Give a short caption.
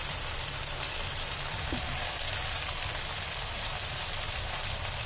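Chopped onions, tomato pieces and curry leaves sizzling steadily in oil in an uncovered nonstick pan, the tomatoes softening on a low flame.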